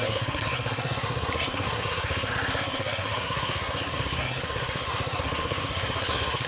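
An engine running steadily at idle, a low even throb of about ten beats a second.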